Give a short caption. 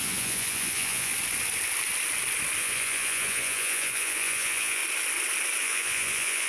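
Fountain water falling in streams from a disc atop a stone pillar into a round basin, splashing steadily.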